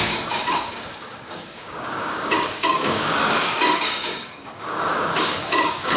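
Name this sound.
weight machine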